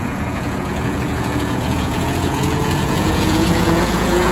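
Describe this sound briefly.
Vintage coach's engine pulling past at close range while accelerating.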